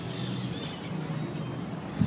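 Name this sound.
birds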